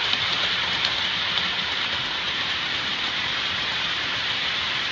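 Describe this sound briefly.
Model railway trains running on the layout, with a steady whirr of the model locomotives' electric motors and their wheels on the track. Faint ticks come through the whirr.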